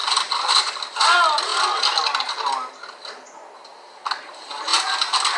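Raw cornstarch being chewed: a run of crisp clicking crunches, with a quieter lull in the middle and more crunching near the end. A brief voice is heard a little over half a second in.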